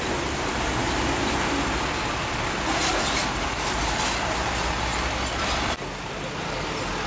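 Heavy diesel trucks running at low speed, a steady engine rumble over road traffic noise; the sound changes abruptly about six seconds in.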